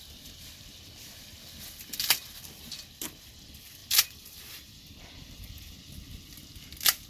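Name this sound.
snaps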